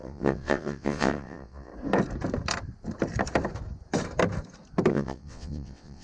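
Irregular knocks and thumps on the hollow plastic hull of a fishing kayak as a large northern pike is handled on its deck, thinning out in the last second or so.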